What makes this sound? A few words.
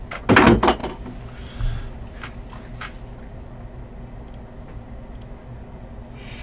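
knock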